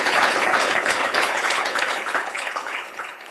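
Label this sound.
applause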